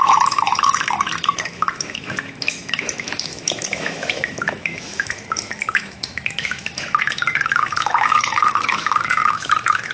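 Water trickling and dripping from a tipped plastic cup of drinking water into a glass mug, an uneven patter of drops, with a fuller pouring stream at the start and again near the end.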